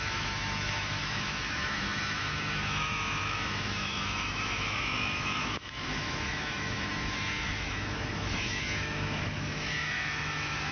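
WEMA Conquest CNC wood-turning lathe running and working a wooden spindle, cutting and belt-sanding it, as a steady loud machine noise with a low hum. The noise drops briefly about five and a half seconds in.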